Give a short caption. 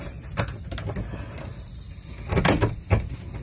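A door being opened and someone stepping out onto a wooden deck: scattered knocks, clicks and footfalls.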